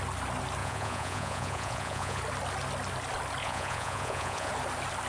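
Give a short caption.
Shallow water trickling and lapping with small scattered splashes, as a large snake slides through it, over a low steady hum.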